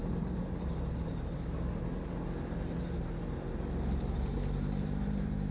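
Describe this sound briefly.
Polaris RZR XP1000 side-by-side's twin-cylinder engine running steadily while under way at low speed.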